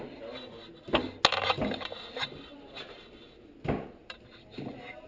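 A few sharp knocks and clinks of hard objects: a cluster of them about a second in, the loudest part, then a single knock near four seconds and a lighter one just after.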